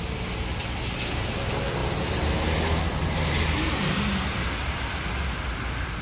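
Road traffic on wet pavement: a steady hiss of tyres over a low rumble, swelling as a vehicle passes near the middle.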